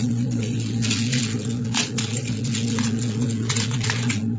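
Small chocolate wrapper crinkling in irregular bursts as it is peeled open by hand. A steady low hum runs underneath.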